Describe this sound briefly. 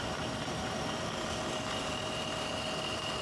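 Steady running noise inside a streetcar cabin.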